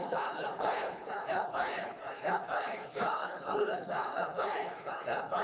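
Large crowd of men shouting religious slogans in unison: loud, rapid, rhythmic shouts about two to three a second.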